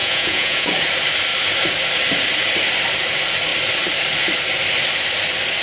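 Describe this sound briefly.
Chopped ripe jackfruit sizzling in ghee in a hot wok while being stirred with a spatula, as the fruit's juice cooks off.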